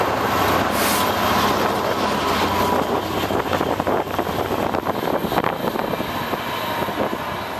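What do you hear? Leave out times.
Class 67 diesel locomotive running past close by along a station platform.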